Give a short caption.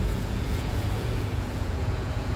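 Metal spatulas scraping and tapping on the metal cold plate of a rolled ice cream counter as the ice cream is spread thin.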